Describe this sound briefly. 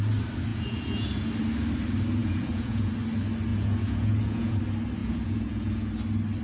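Steady low rumble with a hum running through it and no clear events, like background traffic or a running motor.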